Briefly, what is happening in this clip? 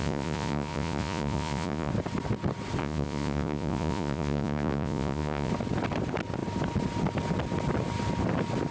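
Motorboat under way at towing speed: steady engine noise mixed with wind buffeting the microphone and the rush of the wake.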